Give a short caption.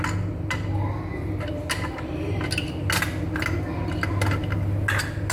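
Irregular sharp metallic clinks and clicks as a chrome wall-mounted mixer tap is handled and its wall connections are worked with an adjustable wrench. A steady low hum runs underneath.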